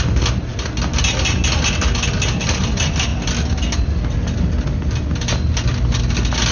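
Wire shopping cart rattling and clattering as it is pushed across a hard store floor, over a steady low rumble, with a sharper clatter near the end.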